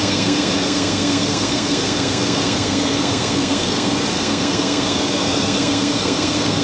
stolzembourg, SEO, hydroelectric powerplant, turbine
Inside the under earth tunnel of the SEO hydroelectric power plant named: Kaverne. The sound of a working turbine.
Thanks to SEO engineer Mr. Schuhmacher for his kind support.
Stolzemburg, SEO, Wasserkraftwerk, Turbine
Im unterirdischen Tunnel des SEO-Kraftwerks mit dem Namen: Kaverne. Das Geräusch von einer arbeitenden Turbine.
Dank an den SEO-Techniker Herrn Schuhmacher für seine freundliche Unterstützung.
Stolzemburg, SEO, centrale hydraulique, turbine
Dans le tunnel souterrain de la centrale SEO que l’on appelle : la caverne. Le bruit d’une turbine qui tourne.
Merci à M. Schuhmacher, le technicien de SEO pour son aimable soutien.